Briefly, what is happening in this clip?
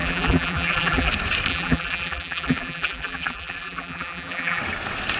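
Mountain bike descending a rough dirt trail: tyres rolling and crunching over dirt with repeated knocks and rattles from bumps, over a steady hiss.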